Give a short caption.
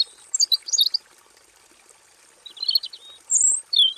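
Red-billed leiothrix (Pekin robin) singing.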